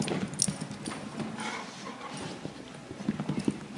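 A quick, uneven run of clicks and knocks, the sharpest just before a second in.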